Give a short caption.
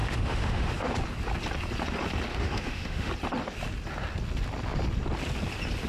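Wind buffeting the microphone in a steady low rumble while riding a trail, with a few scattered knocks and rattles from the bike.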